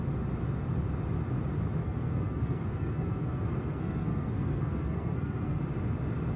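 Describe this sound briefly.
Steady cabin noise of a jet airliner in flight: the turbofan engines and rushing airflow make an even, deep roar, with a few faint steady tones above it.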